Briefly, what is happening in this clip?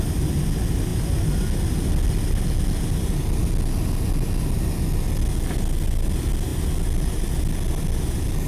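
Cabin noise inside a Boeing 747 landing: a steady low rumble of engines and airflow.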